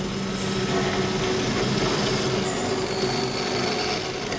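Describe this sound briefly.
Benchtop drill press running steadily as it machines small brass hinge bodies.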